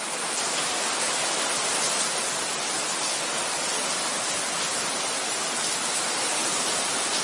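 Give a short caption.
Heavy rain falling, with storm runoff rushing down a hillside channel: a steady, dense hiss.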